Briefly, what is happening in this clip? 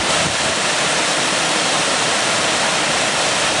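Waterfall on a mountain river pouring over rock into a pool: a loud, steady rush of falling water.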